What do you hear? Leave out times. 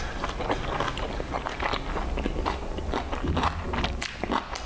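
Close-miked chewing of soft dumplings: a steady run of wet smacking and small clicks from the mouth.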